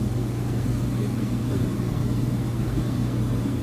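Steady low hum with faint background noise: room tone, with no distinct events.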